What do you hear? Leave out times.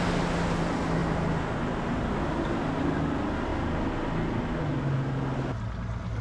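Scattered clicks and knocks of camera gear being handled and packed into a padded case.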